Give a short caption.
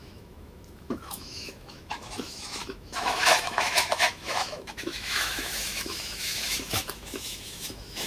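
Chewing, broken by several bursts of paper rustling as a McDonald's paper fries carton is handled.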